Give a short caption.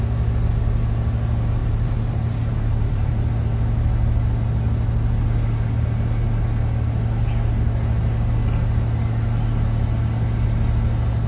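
Steady low drone of a ship's diesel engine, a constant hum with a deeper rumble beneath that holds an even level throughout.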